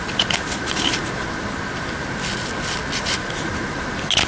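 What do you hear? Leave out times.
Light handling sounds of hands working with fly-tying materials and a glue tube at a vise: soft rustles and a few small clicks.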